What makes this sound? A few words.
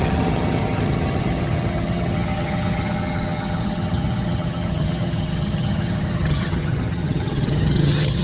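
buggy engine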